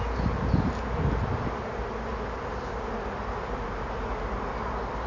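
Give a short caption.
Honeybees buzzing steadily in and over an opened hive, the colony's frames exposed during an inspection.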